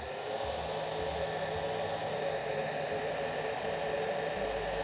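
Electric heat gun running, a steady fan whine with rushing air, blowing hot air to shrink heat-shrink tubing over soldered wire joints. It switches on at the start and builds up over the first second.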